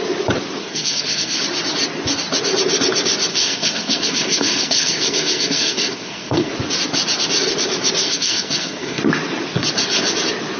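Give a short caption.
Foam finger dauber rubbing ink over a small card.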